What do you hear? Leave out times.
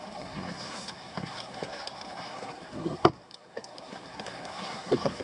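Steady water and wind noise around a small open fishing boat at sea.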